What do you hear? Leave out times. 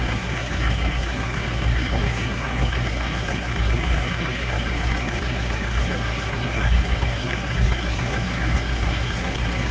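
Safari jeep's engine idling steadily, a constant low rumble.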